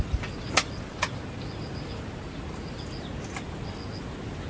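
Eggshell tapped against a ceramic plate while an egg is cracked: a few soft knocks, then two sharp clicks about half a second apart. Faint short high chirps repeat about once a second in the background.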